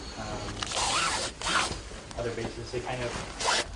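Zipper on the lower leg of olive-green flight clothing being worked by hand: a longer zip about a second in, a shorter one shortly after, and another near the end.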